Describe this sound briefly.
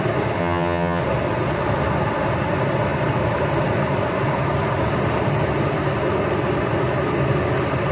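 Creek water pouring over a small dam spillway: a steady rushing that does not change.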